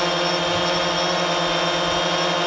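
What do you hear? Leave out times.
DJI Phantom 3 Standard quadcopter hovering, its four brushless motors and propellers giving a steady, even whine.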